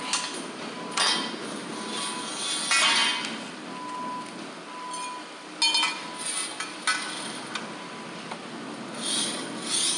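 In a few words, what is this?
press tool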